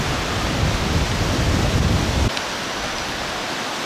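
Wind buffeting the microphone: a gusting low rumble over a steady hiss, the rumble cutting off suddenly about two and a half seconds in and leaving only the hiss.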